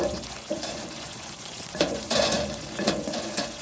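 Thick tomato sauce simmering in a frying pan, bubbling and spattering with a steady sizzle, and a spoon stirring it. Several sharper pops or scrapes come in the second half.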